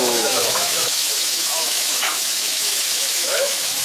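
Gopchang (beef small intestines), potatoes and onions sizzling in hot fat on a tabletop pan, a steady hiss.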